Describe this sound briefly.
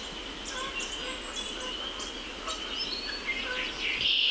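Wildlife calling at a pond before dawn: a steady chorus of many short, high calls.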